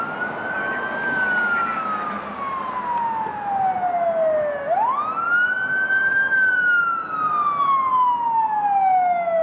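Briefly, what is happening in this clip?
Fire engine and rescue ambulance sirens.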